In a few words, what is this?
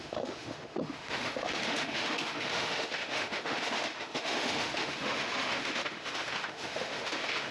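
puppy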